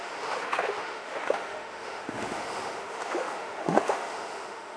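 Creek water running steadily, with a few small splashes and sloshes, about five of them, from a hooked grayling being played at the surface.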